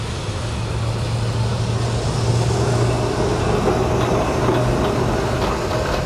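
Electric tram running past, its low hum and running noise growing louder toward the middle. A higher whine joins about halfway, with a few sharp clicks in the second half.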